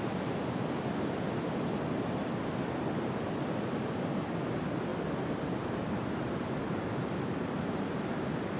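Heavy ocean surf breaking on a beach, several rows of breakers at once, heard as a steady rushing wash of noise.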